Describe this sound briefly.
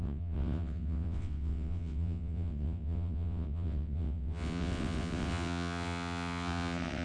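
Drag racing car's engine held at steady revs on the starting line.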